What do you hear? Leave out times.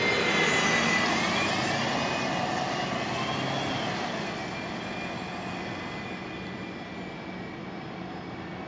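Diesel double-decker buses driving past at close range, their engines running with a whining drivetrain tone that glides up and down in pitch.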